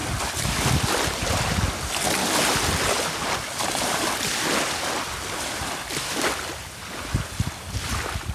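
Small waves lapping and washing onto a shelly beach, with wind buffeting the microphone in low gusty rumbles that are strongest near the start and again near the end.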